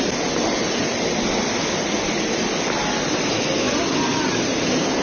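Small waterfall pouring into a rocky pool: a steady, even rush of splashing water.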